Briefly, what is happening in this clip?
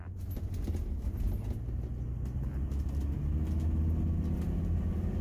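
RV engine and road noise heard from inside the cab while driving on the highway.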